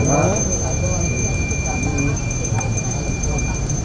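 Balinese priest's hand bell (genta) rung continuously: a steady high ring kept going by rapid, even strokes of the clapper, which sets in suddenly at the start.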